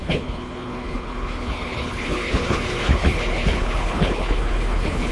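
Northern class 195 diesel multiple unit pulling slowly into the platform close by, its engines humming steadily under a growing rumble of wheels on rail, with occasional clicks. The sound slowly gets louder as the coaches pass.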